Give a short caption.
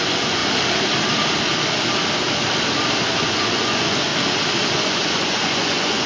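River rapids rushing steadily.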